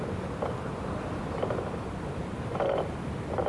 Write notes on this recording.
Waves at "île Percée", Zoom H6